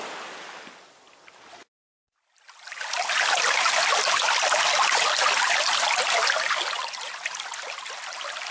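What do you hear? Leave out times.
Rushing, splashing water in two stretches.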